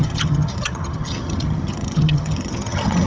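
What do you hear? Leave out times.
Bicycle ridden over pavement: tyre rolling noise and wind rumbling on the phone microphone, swelling and easing, with scattered clicks and rattles from the bike.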